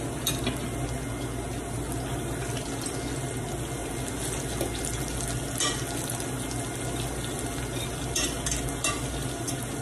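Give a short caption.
Ripe plantain slices frying in a skillet of hot oil, a steady sizzle. A few sharp clicks of a utensil against the pan come as the slices are turned.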